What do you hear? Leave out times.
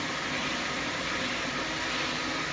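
Bridge-type single-head stone polishing machine running, its rotating head working a wet stone slab.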